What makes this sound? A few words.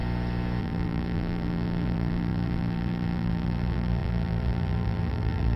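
mains hum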